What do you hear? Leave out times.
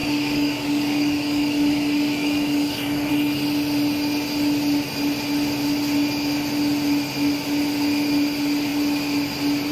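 Cast stretch film production line running: a steady machine hum of motors and blowers with one constant tone.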